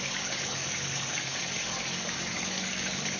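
Steady outdoor background: an even hiss with a faint low hum underneath, and no distinct event.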